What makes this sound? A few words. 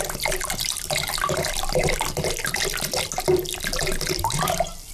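pouring water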